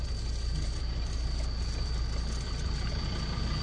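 Ford Ranger Wildtrak's 3.2-litre five-cylinder diesel idling: a steady low hum with a thin, steady high whine over it.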